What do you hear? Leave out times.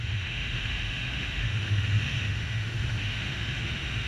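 Wind rushing over the microphone of a helmet camera during parachute canopy flight, a steady hiss over a low rumble that rises and falls a little.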